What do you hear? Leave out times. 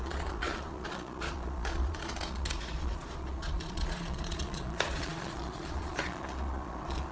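Scissors snipping through a sheet of coloured paper: a run of faint, short, irregular cuts as the blades follow a curving line.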